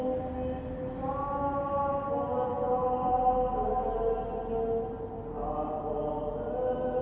San Michele Church, Pavia, Italy - 05 - October, Wednesday 430PM, 14C, Vespri
Vesper choirs recorded from outside, close to the small single-lancet window of the Church, while few people passing by
24 October 2012